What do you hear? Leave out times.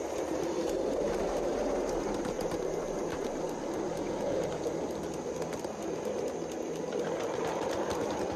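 Small coal-fired 3.5-inch gauge LBSC Juliet live steam locomotive running steadily along the track, its working and wheels on the rails making a continuous mechanical chatter.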